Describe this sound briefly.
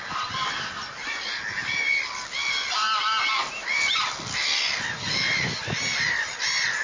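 A colony of black-headed gulls calling continuously, many harsh cries overlapping.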